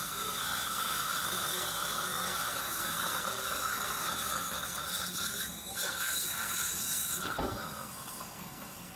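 Dental suction tip hissing steadily as it draws saliva and blood from the patient's mouth during the extraction, then cutting off near the end.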